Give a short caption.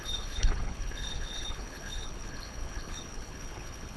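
Low, uneven rumble of wind buffeting the microphone.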